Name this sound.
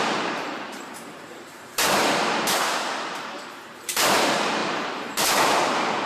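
pistol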